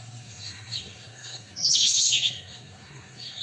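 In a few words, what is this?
bird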